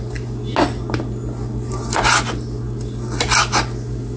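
Kitchen knife slicing boiled chicken offal on a wooden cutting board: about five separate knocks as the blade cuts through and meets the board.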